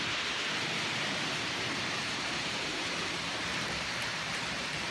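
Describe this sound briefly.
OO gauge model trains running on the layout.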